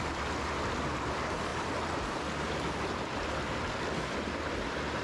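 Steady rushing of a trout stream's flowing water, with a low uneven rumble underneath; it cuts off sharply just before the end.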